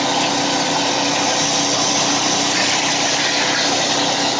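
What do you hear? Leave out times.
Steady hum of a CNC plasma cutting table's running equipment, with a few light knocks as the cut sheet-metal piece is handled.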